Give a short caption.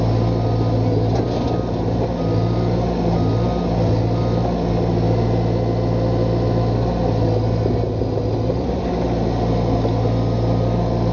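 Engine of a small tracked digging machine running steadily at working speed, heard up close from the operator's seat, with a few brief wavers in its note as the machine is worked.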